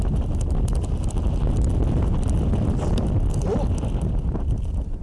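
Strong wind buffeting the microphone: a loud, steady low rumble with scattered clicks.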